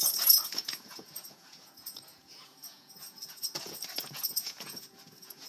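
Cocker spaniel making rough, noisy sounds as it romps right up to the microphone, loudest in two bursts: one just under half a second in, another around three and a half seconds in.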